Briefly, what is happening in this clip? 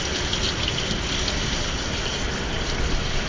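A grooming-tub hand sprayer hisses steadily as it rinses a wet dog's coat.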